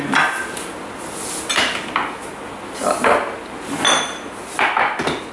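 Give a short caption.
A kitchen utensil clinking and scraping in a plastic tub of shredded chicken and mayonnaise, with dishes being handled: about a dozen short, irregular clatters and scrapes.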